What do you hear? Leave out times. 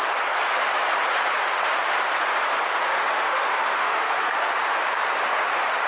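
Chapman Creek's water rushing steadily.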